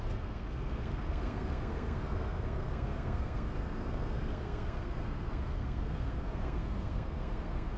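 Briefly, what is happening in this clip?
Steady rush of wind buffeting the microphone and road noise from a moving bicycle, with street traffic passing.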